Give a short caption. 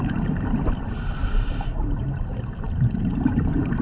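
Scuba diver breathing on a regulator underwater: a short hissing inhale.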